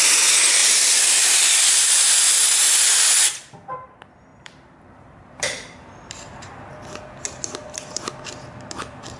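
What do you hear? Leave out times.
Compressed-air blow gun blasting through the jets and passages of a GY6 carburetor to clear out cleaning fluid. It starts with rapid short bursts of hiss in quick succession.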